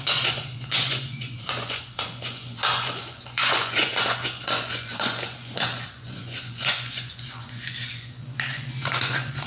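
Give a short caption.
Knife blade scraping paint off the plastic housing of a System Sensor smoke detector, in many short, irregular strokes.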